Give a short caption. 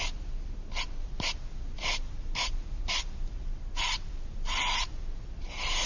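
Teeth being brushed with a toothbrush: stretches of scrubbing broken by short pauses, with runs of quick short strokes in places.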